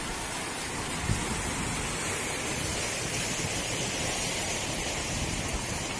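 Sea surf washing in on a rocky shore, with wind gusting on the microphone, and one brief low bump nearly one and a half seconds in.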